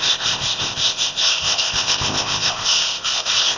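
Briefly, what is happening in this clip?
A small wooden piece sanded by hand with sandpaper, a steady rapid back-and-forth rasping that stops briefly a few times.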